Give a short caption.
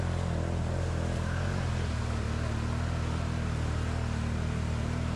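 An off-road vehicle's engine running steadily at an even speed, loud and close, with a noisy hiss over it.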